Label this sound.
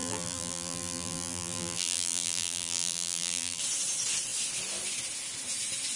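air jet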